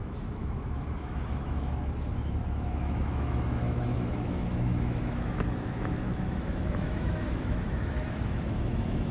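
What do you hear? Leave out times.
Road traffic on the street alongside: a steady low rumble of passing vehicles.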